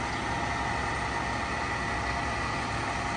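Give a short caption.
Steady mechanical hum over an even hiss, with a few faint held tones and no change in level.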